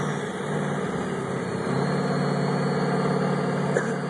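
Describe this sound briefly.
Diesel pickup engine running on a chassis dyno during a nitrous run: a steady drone with a high whine that rises and falls several times.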